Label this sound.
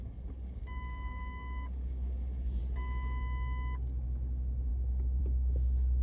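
traffic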